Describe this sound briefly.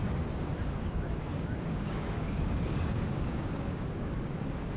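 Ocean surf.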